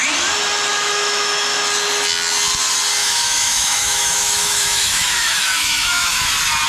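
DeWalt cordless circular saw spinning up, then cutting across a stack of shiplap boards with a loud, steady whine. Its pitch drops and it winds down near the end as the cut finishes.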